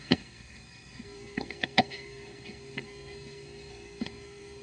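Scattered clicks and taps of the plastic cowl trim panel of a 2006–2013 Chevrolet Impala being handled and its clips hooked in, with one sharp click about two seconds in. A faint steady hum starts about a second in.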